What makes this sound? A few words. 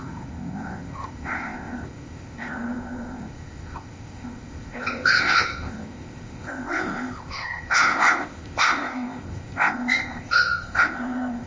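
puppy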